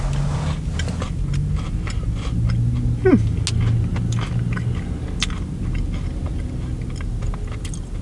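Chewing a mouthful of peanut butter-coated cookie with chocolate drizzle, with small crunches and mouth clicks.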